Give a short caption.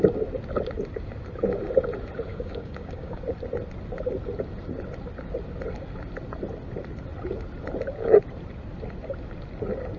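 Underwater sound picked up through a camera's waterproof housing: a muffled rush of water with irregular soft knocks and thin clicks.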